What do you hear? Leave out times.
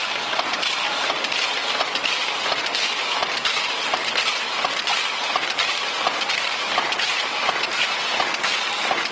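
Automatic cartoning machine running: a dense, steady clatter of many rapid, irregular clicks over a constant hiss.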